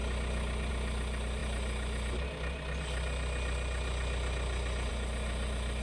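Engine of a yellow loader-type machine running steadily, heard from inside its cab, its low drone briefly dipping and shifting about two and a half seconds in.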